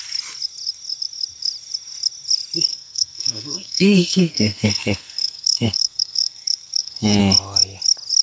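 Field crickets chirping at night: a steady, rapid train of high-pitched chirps, about six a second. Low, brief murmured voices come in about halfway through and again near the end.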